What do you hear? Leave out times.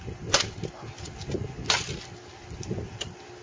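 Husqvarna hatchet chopping into a dead, very hard peach-wood branch.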